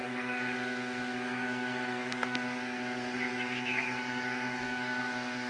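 Engine of a motorized tea harvester running at a steady speed: a constant drone with a fixed pitch and a fast, even pulse.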